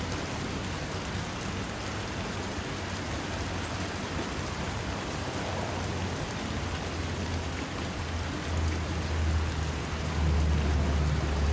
Ladies Mile - Ladies Mile Vs Weedwacker